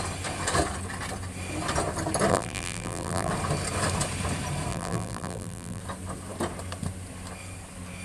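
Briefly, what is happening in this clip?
Komatsu hydraulic excavator's diesel engine running steadily as it loads rock into a tipper truck.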